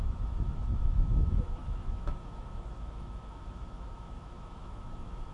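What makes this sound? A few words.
rumble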